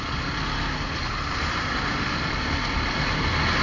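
Steady engine and road noise from a vehicle driving along a highway, with some wind noise, and a brief louder rush near the end.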